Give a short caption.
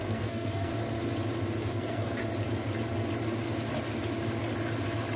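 Sliced shallots, garlic, chilies and tomato sizzling steadily in hot oil in a wok.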